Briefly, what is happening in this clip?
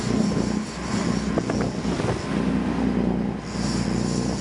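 Boat engine running under way, with wind and rushing water.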